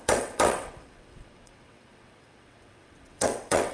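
Hammer striking a steel rivet set to flare a semi-tubular rivet on a steel bench block: three quick metallic blows, a pause of nearly three seconds, then three more.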